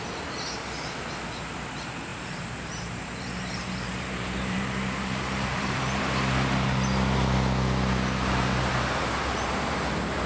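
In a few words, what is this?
road traffic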